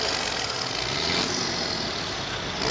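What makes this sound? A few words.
tractor engine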